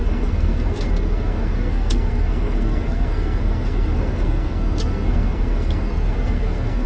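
Steady low rumble inside a minivan's cabin from the van idling, with a few faint clicks scattered through it.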